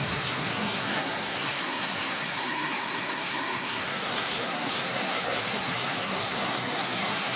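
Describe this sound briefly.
Steady rushing of a nearby stream running the whole time.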